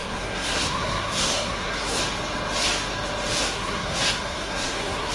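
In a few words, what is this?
water hose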